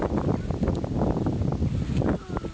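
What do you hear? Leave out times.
Wind buffeting the camera microphone with a heavy, uneven rumble, over indistinct voices and shouts from the pitch.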